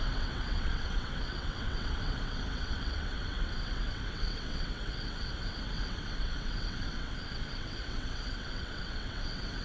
新屋天后宮, Taoyuan City - in the square of the temple
Late at night in the square of the temple, traffic sound, Insects, Frogs, Binaural recordings, Sony PCM D100+ Soundman OKM II